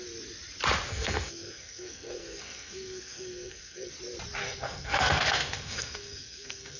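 Bamboo being cut and broken down: a sharp crack about half a second in with a brief rustle of leafy stalks after it, then a louder cluster of cracks a little after five seconds.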